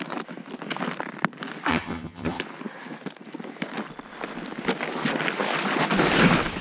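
Sled sliding down a snowy hill: irregular scrapes and bumps of the runner surface over the snow, then wind rushing over the microphone, building from about halfway through as the sled picks up speed.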